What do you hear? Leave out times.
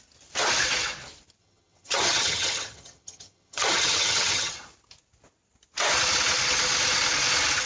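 Honda Cub's single-cylinder four-stroke engine being kick-started for its first start after an internal teardown and inspection. There are about six short kicks, each a sudden burst.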